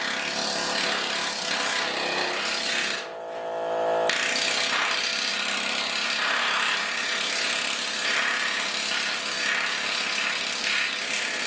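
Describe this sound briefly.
Small pneumatic air hammer with a flat bit, run at a fairly slow setting, rapidly hammering a sheet-steel fender against a dolly to planish out dents and high spots: a steady metallic chatter.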